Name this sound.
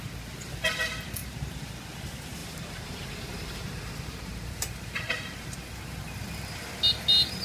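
traffic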